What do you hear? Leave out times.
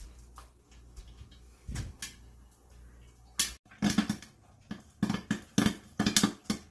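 Popcorn kernels popping in an electric stir-type popcorn popper with a clear dome.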